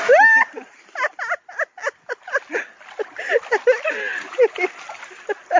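Excited voices with short cries and chatter, a rising exclamation at the start. Water splashes faintly in an inflatable paddling pool around the middle.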